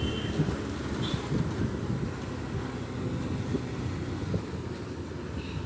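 Street traffic noise: a steady low rumble of road vehicles passing, with a few faint short high tones.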